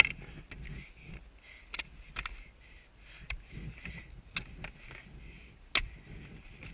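Ski-jumping skis knocking and scraping against the snowy inrun track and start bench as they are set in place: a string of sharp clicks and knocks, the loudest about a third of half a second in, over a steady hiss.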